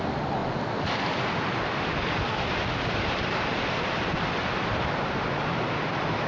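Fast-flowing floodwater rushing and churning, spilling over a low wall in a steady, loud rush; the hiss gets brighter a little under a second in.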